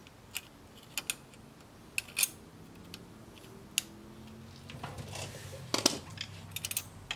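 Light metallic clicks and clinks of hand tools and the steel lock washer being worked at a forklift hub's axle nut, a single click every second or so, then a quicker run of clinks with some rustling from about four and a half seconds in.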